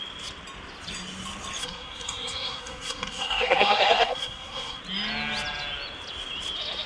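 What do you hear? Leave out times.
A herded flock bleating: several separate wavering, quivering bleats, about five in all.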